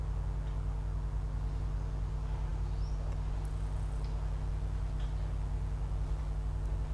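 Steady loud machine hum with several fixed low tones, like a motor or engine running continuously nearby, with a couple of faint high chirps about three seconds in.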